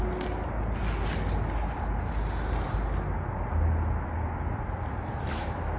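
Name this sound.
footsteps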